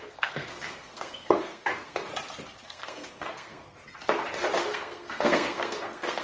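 A hand tool chipping and scraping away old brick and mortar to take out a masonry ledge: an irregular run of sharp knocks and scrapes.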